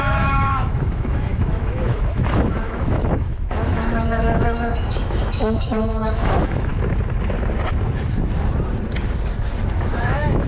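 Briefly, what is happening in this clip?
Wind buffeting the action camera's microphone during a fast mountain-bike run down a dirt dual-slalom track, with the bike knocking and rattling over the bumps.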